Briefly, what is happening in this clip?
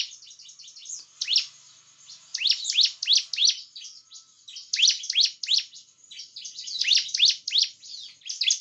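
Bar-winged prinia (ciblek) calling.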